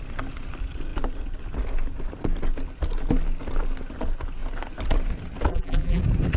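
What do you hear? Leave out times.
Mountain bike riding over rough trail: a steady rush of tyre noise with frequent irregular knocks and rattles from the bike.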